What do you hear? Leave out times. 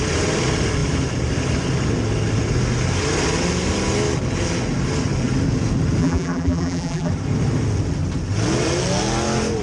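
A demolition derby car's V8 engine running hard, heard from inside the car, its pitch repeatedly climbing and falling as it is revved up and backed off.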